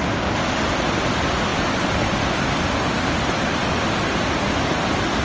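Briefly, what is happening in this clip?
A river in heavy flood, its muddy water rushing and churning through the channel in a steady, unbroken wash of noise.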